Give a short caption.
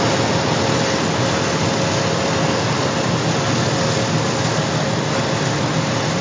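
Rice combine harvester running steadily while cutting.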